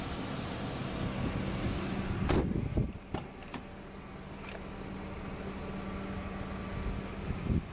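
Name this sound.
car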